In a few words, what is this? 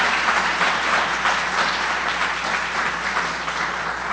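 applause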